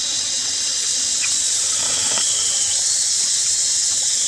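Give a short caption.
Steady, high-pitched chorus of insects buzzing, with a few short faint clicks.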